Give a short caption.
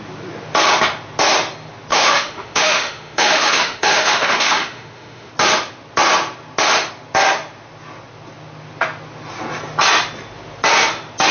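Hand hammer striking a forged steel scroll of 3/4-inch square bar on a steel workbench.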